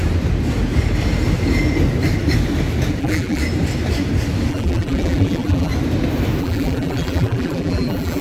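Autorack cars of a long freight train rolling past: a steady, loud rumble of steel wheels on rail, with scattered clicks as wheels cross rail joints and a faint thin wheel squeal about one and a half seconds in.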